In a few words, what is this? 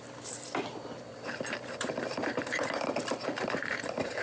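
spice grinder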